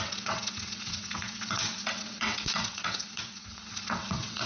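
Garlic, dried red chillies and curry leaves sizzling in hot coconut oil in a small pan, the tempering stage with the garlic browning. A steel ladle stirs through it with irregular clicks and scrapes against the pan.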